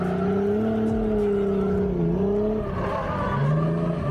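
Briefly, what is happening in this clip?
The 1978 Puma GTE drift car's engine revs hard, rising and dropping again and again as the car slides through the corners, with tyres squealing and skidding on the asphalt.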